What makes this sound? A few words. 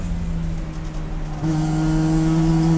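race car engine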